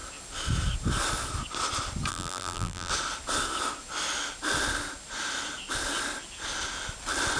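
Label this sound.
breathing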